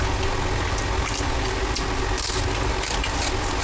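Eating by hand from a steel plate: a handful of small, soft clicks and smacks from fingers working rice and from chewing, over a steady low hum.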